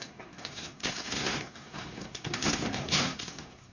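Plastic popcorn bag crinkling and rustling as it is handled, in two bursts of crackly noise, the first about a second in and the second past the middle.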